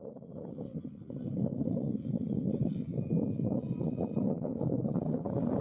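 Electric ducted-fan model jet (90 mm 11-blade Vasafan on 12S) in flight: a rushing fan noise with a thin high whine over it. The whine drops in pitch about halfway through and climbs again near the end. The sound gets louder about a second in.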